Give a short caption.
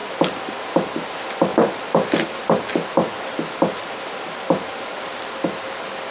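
Knife cutting through brownies in a blue glass baking dish, the blade clicking and tapping against the glass.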